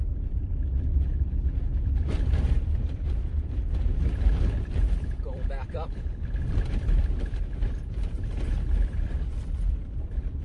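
Vehicle driving slowly over a rough, potholed dirt road: a steady low rumble of tyres and engine. The sound cuts out for an instant just after the start.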